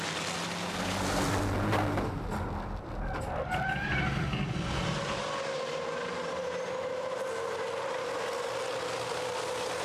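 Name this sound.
racing truck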